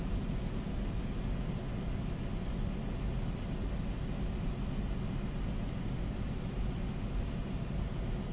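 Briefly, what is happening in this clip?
Steady machinery drone with a hiss over it, deep and unchanging, drowning out the hand work on the bench.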